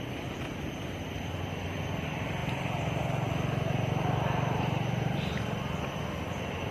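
A passing engine's low hum, swelling to its loudest around the middle and then easing off, over a steady outdoor background.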